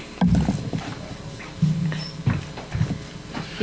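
Soft, scattered laughter and chuckling from a few people, broken by several light knocks.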